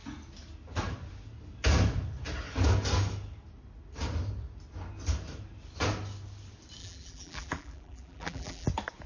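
Keys jangling amid rustling and handling of the phone, broken by short clattering bursts with the loudest sharp knocks about one and a half and two and a half seconds in.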